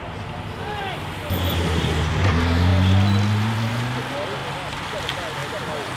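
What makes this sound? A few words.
motorcycle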